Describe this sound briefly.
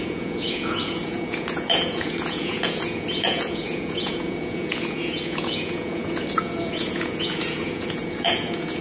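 A hand mashing and scooping milk-soaked bread in a glass bowl, with about ten sharp clinks against the glass.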